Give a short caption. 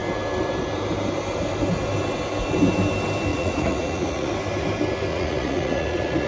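3D printer running mid-print: cooling fans humming steadily under the whine of the stepper motors, several thin tones that come and go as the head moves.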